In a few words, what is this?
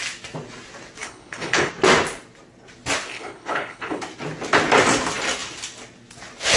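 ratchet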